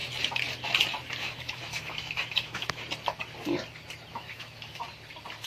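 Pigs, a wild boar among them, feeding on scraps on the ground: many short crunching and chewing clicks, with a short grunt about three and a half seconds in.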